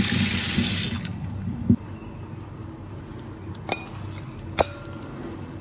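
Tap water running onto soaked bean vermicelli in a stainless mesh strainer, cutting off after about a second and a half. Then three short sharp knocks follow in a quieter stretch.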